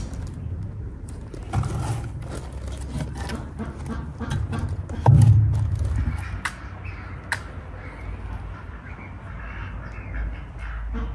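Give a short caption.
Split firewood logs set and dropped into a small steel wood stove: a few sharp wooden knocks and clunks against the metal firebox.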